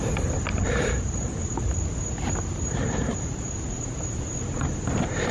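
Night insect chorus: one steady high-pitched trill running on unbroken, with a few faint scattered clicks and taps over it.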